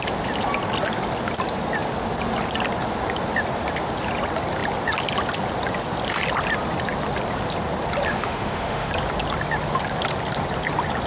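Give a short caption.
Lake water lapping against a stone shoreline, a steady wash with many small scattered splashes and clicks.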